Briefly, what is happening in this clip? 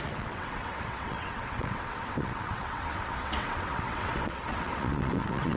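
Diesel shunting tractor running as it moves a rake of tank wagons past.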